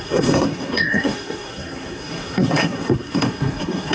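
Ceramic mugs and glass ornaments knocking and clinking together as a gloved hand sorts through them in a plastic bin, with one short ringing clink about a second in.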